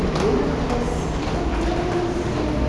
Soundscapes > Urban
20250516 1703 tunel phone microphone
atmophere, field, recording